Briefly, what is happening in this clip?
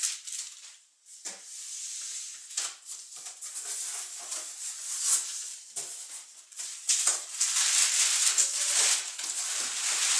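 Cardboard box and packing material being handled as a guitar amplifier is pulled out of its shipping box.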